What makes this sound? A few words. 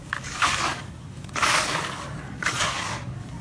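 crumbling sand cement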